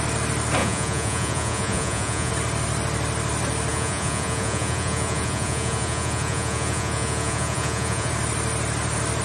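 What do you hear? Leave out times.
Mobile scrap car-shell baler's power unit and hydraulics running steadily with a constant low hum while its grapple crane works.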